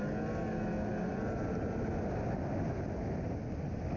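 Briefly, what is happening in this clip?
Snowmobile engine running under the rider's throttle, its pitch rising and falling several times as it speeds up and slows along the track, over a steady rush of track and running noise.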